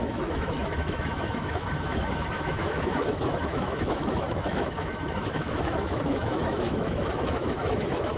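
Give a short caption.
1968 Evinrude 18 hp two-cylinder two-stroke outboard motor running steadily under way, driving the boat along at speed.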